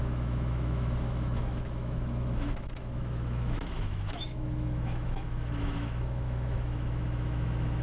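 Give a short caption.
Case 580 Super K backhoe's four-cylinder diesel engine running steadily as the hoe works, heard from inside the cab, its note dipping briefly a few times under hydraulic load. A handful of sharp knocks and clanks from the bucket scraping ice and slush.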